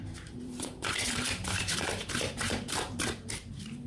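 A deck of oracle cards being shuffled by hand: a quick run of short card slaps and flicks that starts about a second in and stops just before the end.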